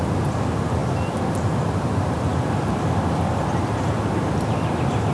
Matoska Park - Matoska Park Part 2
The sound of a warm March day at Matoska Park in White Bear Lake, MN